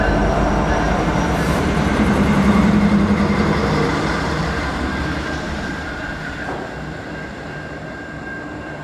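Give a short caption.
CN SD70M-2 diesel locomotive's horn sounding for the grade crossing.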